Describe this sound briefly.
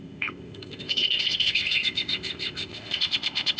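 Male greater green leafbird (cucak ijo) singing: loud phrases of rapid repeated notes running into shrill held whistles.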